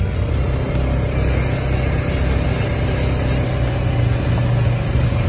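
Can-Am Commander XT side-by-side's engine running steadily as it drives, a low, even hum.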